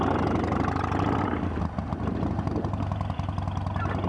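Harley-Davidson Sportster V-twin engine running steadily as the motorcycle pulls out and rides off.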